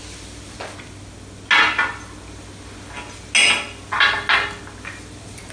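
Glassware set down on a glass-topped coffee table: a sharp clink about two seconds in, then three more in quick succession around the four-second mark, each ringing briefly.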